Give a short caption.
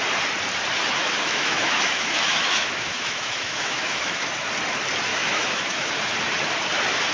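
Heavy rain pouring down in a windstorm: a steady rushing hiss that swells and eases a little with the gusts.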